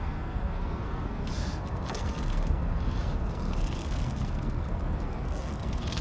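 Steady low rumble of traffic on the road bridge overhead, with a few short splashes as a small hooked tailor is lifted from the water and flicks at the surface.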